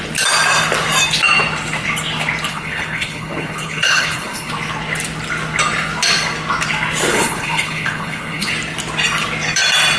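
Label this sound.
cutlery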